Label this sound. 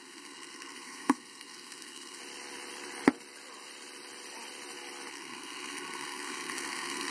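sledgehammer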